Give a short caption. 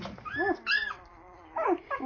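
Two-week-old Doberman puppies squeaking.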